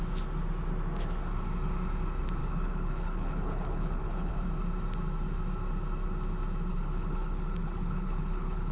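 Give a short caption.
A steady low rumble with a faint constant hum, continuous and even in level, with a few faint clicks scattered through it.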